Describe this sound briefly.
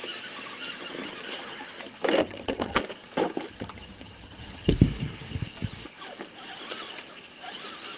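Electric motor and gear whine of an Axial SCX10 Honcho RC crawler working over a pile of dirt and rubble, high-pitched and steady, with scattered knocks and clatters of the truck against stones.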